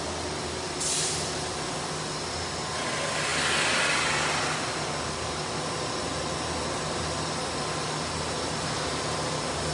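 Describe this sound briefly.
Steady din of factory machinery running, electric motors and pumps on a pipe production line, with a low hum.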